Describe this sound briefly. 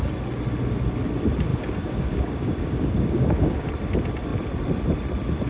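Wind buffeting the microphone on a sailboat under way: a dense, gusty low rumble that stays steady throughout.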